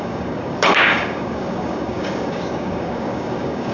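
Three-cushion billiards shot: a loud, sharp double click as the cue strikes the ball about a second in, then a couple of faint clicks as the balls meet.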